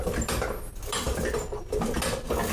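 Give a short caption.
Hand-cranked bicycle-crank piston air compressor with a PVC cylinder being pumped: clicks and clatters from the crank and piston.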